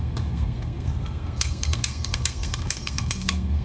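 A quick, irregular run of sharp clicks and taps lasting about two seconds, over a steady low hum.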